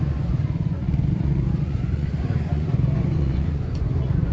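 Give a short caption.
Busy street-market ambience: a steady low rumble of motorbike traffic with indistinct chatter of people in the background.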